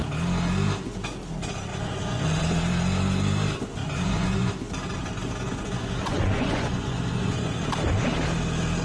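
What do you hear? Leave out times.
A low vehicle engine sound running steadily, its pitch stepping up and back down in short revs several times, with sharp clicks scattered through.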